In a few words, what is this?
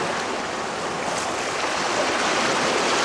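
wind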